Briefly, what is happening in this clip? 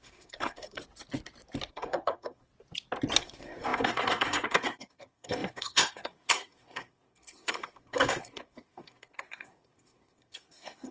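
Clicks, clinks and light knocks of small metal parts being handled and fitted on a McCulloch 99 chainsaw's handlebar throttle control and cable.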